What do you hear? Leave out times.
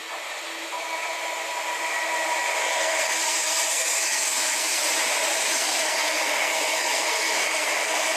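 Electric multiple-unit trains, among them a Class 345 Aventra, passing at speed.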